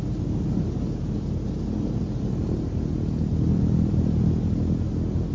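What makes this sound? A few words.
aircraft engine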